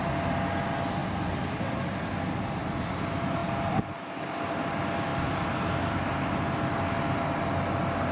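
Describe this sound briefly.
Airbus A330-900neo's Rolls-Royce Trent 7000 turbofans at takeoff thrust as the airliner climbs away.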